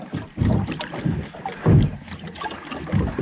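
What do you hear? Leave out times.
Wind buffeting the microphone in uneven gusts, with water lapping against the boat's hull.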